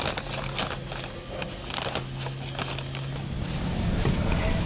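Rustling, crinkling and scattered sharp clicks of protective wrapping and tape being pulled off and cut, over a low steady hum that stops about three and a half seconds in.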